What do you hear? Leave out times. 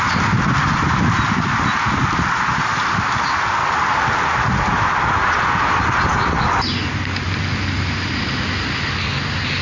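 Gusty wind buffeting the microphone, a low uneven rumble over a steady hiss.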